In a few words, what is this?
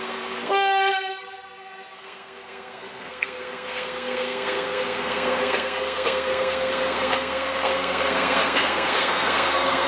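freight train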